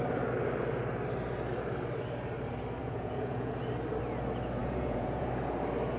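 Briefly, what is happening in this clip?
Crickets chirping in a steady, high, rapidly pulsing trill, over a low rumble that swells and fades slowly.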